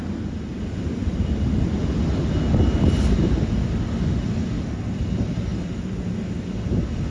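Jet airliner's engines rumbling as it passes, swelling to a peak about three seconds in, with a faint high whine at the loudest point.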